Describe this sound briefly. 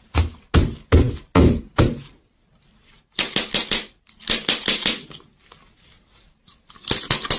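Plastic candy wrapper crinkling and tearing as toy-filled lollipops are unwrapped by hand, in long crackly stretches broken by sharp clicks of the plastic shells.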